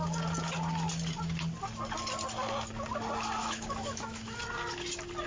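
Caged laying hens clucking, with scattered light clicks and a low steady hum that breaks off and comes back.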